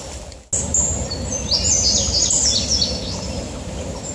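Songbirds singing: a quick string of high, downward-sliding notes, densest from about one to three seconds in, over a steady low background hum. The sound drops out for an instant under a second in.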